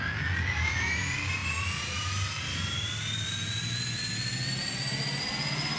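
A slow rising whoosh in a speed garage track: several pitched lines climb together through the whole stretch, like a jet engine spooling up, over a low pulsing bass.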